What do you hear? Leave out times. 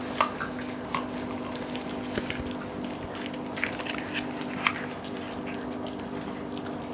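Small dogs gnawing raw oxtail bones: irregular wet clicks and sharp cracks of teeth on bone and meat.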